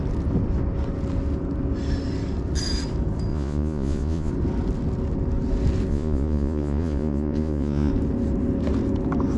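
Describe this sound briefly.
Steady low engine rumble with a constant hum, as of a motorboat running on the bay.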